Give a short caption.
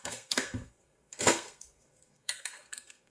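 Small 3D-printed plastic parts and metal hardware handled on a workbench: scattered clicks, taps and clinks.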